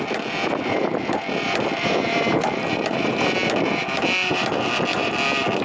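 Mast winch on a sailing yacht being cranked with a winch handle, its ratchet giving a run of sharp clicks, over wind noise on the microphone.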